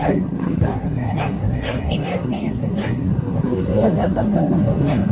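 Indistinct chatter of several people talking at once, over a steady low hum.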